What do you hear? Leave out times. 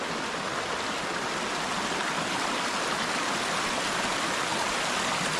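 Water rushing and splashing over rocks in a shallow natural canal fed by a dam's release.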